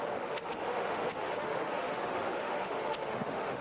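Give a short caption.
Steady road and wind noise of a car driving along a rural road, with a few faint clicks and knocks.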